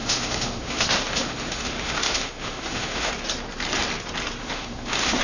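Clear plastic bag and wrapping paper crinkling and rustling in irregular bursts as a bagged doll is lifted out of a box and handled, with a longer, louder stretch of crinkling near the end.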